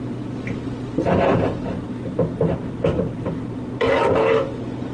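A cooking utensil knocking and scraping in a pan of food: a scrape about a second in, a few light knocks, then a longer, louder scrape near the end.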